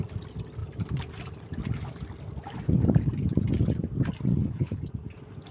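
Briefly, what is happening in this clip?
Wind buffeting the microphone aboard a wooden outrigger boat at sea, in uneven gusts, with a faint steady hum underneath and scattered small knocks.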